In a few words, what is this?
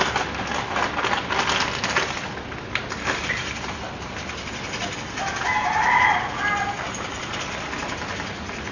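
food handling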